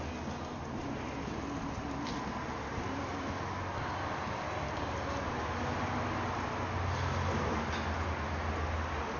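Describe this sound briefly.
Wood fire burning in a wood-fired pizza oven: a steady hiss with a few sharp crackles from the logs.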